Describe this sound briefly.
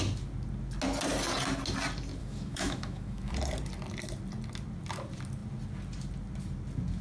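A wire mesh strainer scooping par-boiled rice out of boiling water and tipping it into a steel pot, with scattered metal clinks and knocks against the pot rims and brief spells of rice and water dropping. A steady low hum runs underneath.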